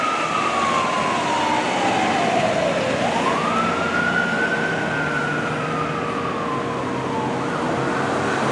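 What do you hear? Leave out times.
Fire engine siren wailing in slow rises and falls, over loud engine and road noise with a steady tone underneath.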